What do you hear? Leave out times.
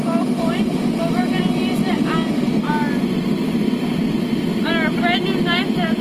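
Steady low mechanical roar throughout, with short high chirps scattered over it.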